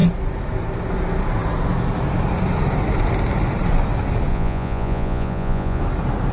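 Steady low rumble of a car's engine and tyres, heard from inside the cabin while driving. A short, sharp rustle sounds right at the start.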